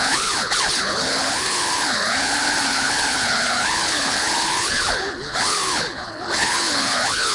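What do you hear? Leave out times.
Small FPV quadcopter's brushless motors and propellers whining, the pitch rising and falling constantly with the throttle.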